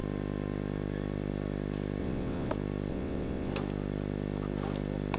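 A steady low hum with many even overtones, unchanging in level, with a few faint short clicks and chirps over it.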